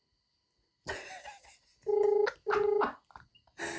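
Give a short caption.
Mobile phone ringback tone from an outgoing call that goes unanswered, heard from the handset's speaker.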